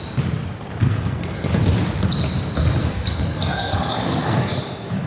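Basketball sneakers squeaking on a hardwood gym floor, many short high squeaks in quick succession, over a basketball bouncing and the murmur of spectators echoing in the gym.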